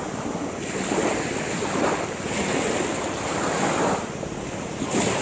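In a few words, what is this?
sea waves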